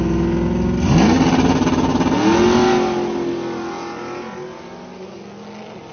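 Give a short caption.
Chevrolet Trailblazer SS drag truck's engine revving hard in a burnout.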